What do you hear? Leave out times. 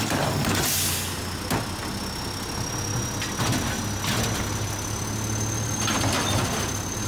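McNeilus automated side-loader garbage truck with a natural-gas engine running with a steady low hum and a thin high whine as it pulls up and idles. It gives several short sharp air hisses.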